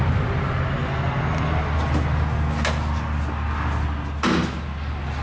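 A single heavy thump about four and a half seconds in, with a lighter click a little before it, over a steady low hum.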